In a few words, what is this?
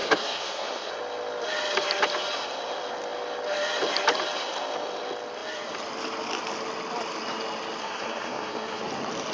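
model boat oars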